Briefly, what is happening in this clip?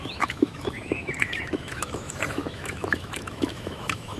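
Close-miked chewing and lip-smacking of people eating fried beetle larvae: a steady patter of small wet clicks.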